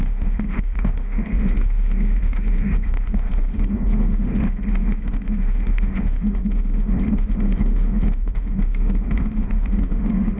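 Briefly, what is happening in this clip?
Mountain bike riding down a dirt forest trail, heard from a handlebar-mounted camera.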